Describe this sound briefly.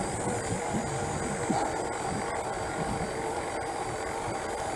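Wind buffeting the microphone of a bicycle-mounted camera while riding.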